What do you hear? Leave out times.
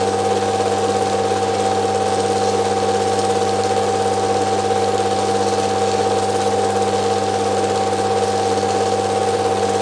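A film projector running: a steady mechanical whir and hum over a constant hiss.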